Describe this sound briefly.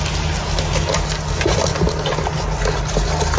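Dwarf hamsters scurrying and rustling through wood-shaving bedding. Small ticks and three sharp clicks stand out over a steady low hum.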